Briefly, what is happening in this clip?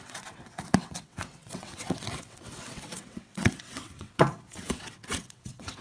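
A knife cutting through packing tape on a cardboard box, with the tape peeling away and the cardboard flaps being pulled and handled: a run of irregular sharp scrapes, clicks and tears.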